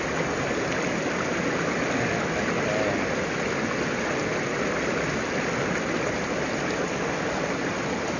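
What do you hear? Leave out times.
Shallow rocky stream rushing over stones: a steady wash of running water.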